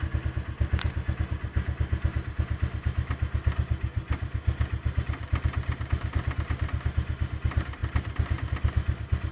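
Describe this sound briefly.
Honda CBF 150's single-cylinder four-stroke engine idling steadily, with an even, rapid beat.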